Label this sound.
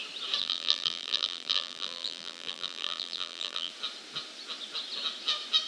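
animal chorus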